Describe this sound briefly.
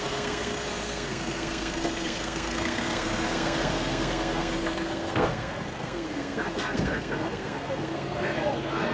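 Outdoor bustle of voices with a car engine idling, under a held, wavering tone, broken by several sharp knocks.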